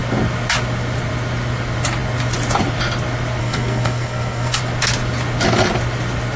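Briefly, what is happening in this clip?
Scattered light clicks and taps of hands pressing self-adhesive LED light strips onto a wall.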